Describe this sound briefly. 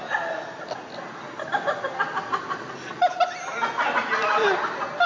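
People laughing and giggling in repeated short bursts.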